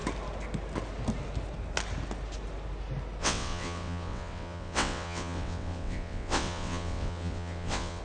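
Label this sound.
badminton shuttlecock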